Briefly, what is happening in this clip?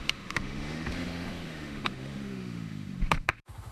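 Yamaha Serow 250's single-cylinder four-stroke engine revving up and down as the bike rides a rough dirt trail.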